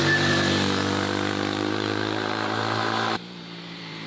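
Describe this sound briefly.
Motron Revolver 125 motorcycle's 125 cc engine running under load, its pitch rising repeatedly as it accelerates through the gears, with the bike going by at times. The sound breaks off abruptly several times.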